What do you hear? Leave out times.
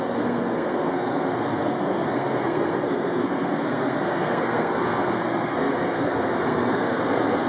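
Bombardier MR-73 rubber-tyred metro car heard from inside, pulling away and running through the tunnel.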